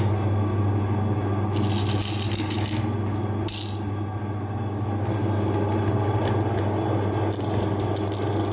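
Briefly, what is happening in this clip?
Meat grinder motor running with a steady hum, its steel auger turning in the feed throat. Several times, hard candy-coated chocolates rattle and scrape against the metal as they are fed in and ground.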